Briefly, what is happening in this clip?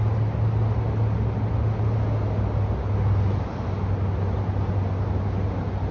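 A motor engine droning steadily at a low pitch over a steady hiss.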